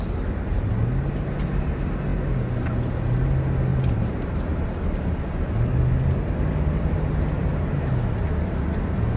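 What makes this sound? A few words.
car horn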